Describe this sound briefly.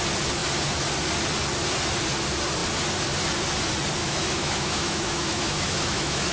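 CNC router spindle cutting a wood door panel: a loud, steady hiss with a low steady hum beneath it, unchanging throughout.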